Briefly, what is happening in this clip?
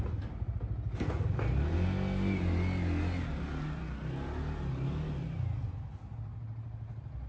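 Motorcycle engine running at low speed.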